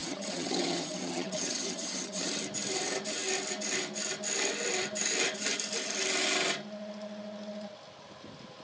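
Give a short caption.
Wood lathe turning a segmented blank of glued wood scraps while a hand-held turning tool cuts into it: a loud, steady scraping hiss of the cut, broken by a couple of brief pauses.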